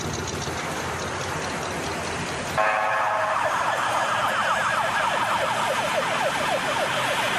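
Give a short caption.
Steady vehicle and road traffic noise with a low engine drone.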